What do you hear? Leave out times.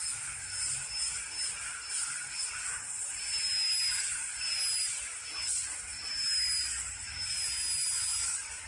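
High-speed dental handpiece running against the teeth: a steady high whine over a hiss of air and water spray, its pitch dipping and shifting now and then.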